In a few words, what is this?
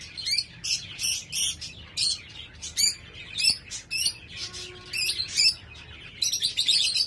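finch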